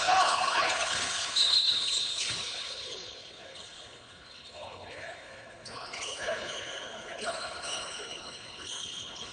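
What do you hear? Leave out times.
Youth basketball game in a reverberant gymnasium: players and spectators calling out, a ball bouncing on the hardwood floor.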